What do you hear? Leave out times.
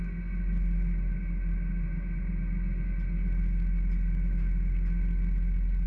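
Fishing boat's engine running steadily: a deep, even drone with a low rumble underneath.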